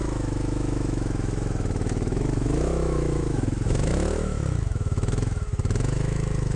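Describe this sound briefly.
Trials motorcycle engine running at low revs with repeated short throttle blips, each a quick rise and fall in pitch, as it is ridden slowly down a steep, rocky slope.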